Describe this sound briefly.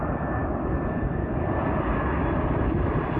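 Boeing 747-400F's four turbofan engines on final approach, passing low overhead.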